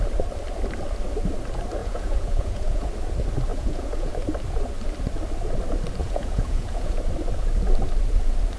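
Muffled underwater ambience picked up by a camera under water: a steady low rumble and hiss with many faint crackling clicks, and a low bump right at the start.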